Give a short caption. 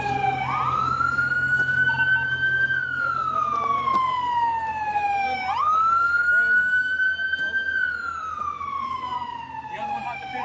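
Emergency vehicle siren on a wail setting. Each cycle jumps quickly up in pitch, holds briefly.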